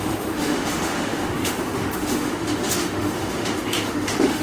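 Soft, wet eating sounds of rice and dal being mixed and squished by hand on a steel plate, with a few short clicks and one slightly louder tap about four seconds in, over a steady low hum.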